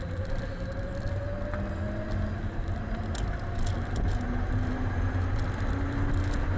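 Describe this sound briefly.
Arcimoto FUV three-wheeled electric vehicle gathering speed: its electric drive whine rises slowly in pitch over a low road rumble, with scattered clicks and rattles.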